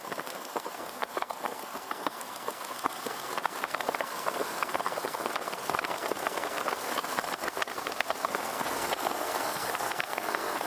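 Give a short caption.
Stearman biplane's radial engine running hard, heard from the open cockpit with wind rushing past.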